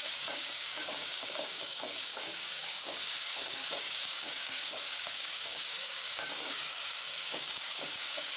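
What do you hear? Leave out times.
Onions, green chillies and tomatoes sizzling in hot oil in a steel kadai, stirred with a wooden spatula that scrapes and taps the pan again and again.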